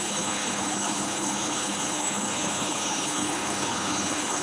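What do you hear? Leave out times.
Boeing CH-47 Chinook helicopter's turbine engines running on the ground.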